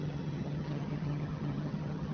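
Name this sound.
room hum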